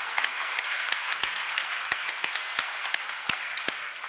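Audience applauding, a dense patter of many hands with a few sharper individual claps standing out, beginning to thin out near the end.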